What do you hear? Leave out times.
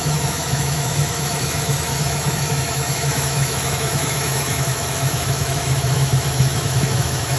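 Compressed-air-driven Spillrite drum vacuum running as its hose sucks fluid out of a drum.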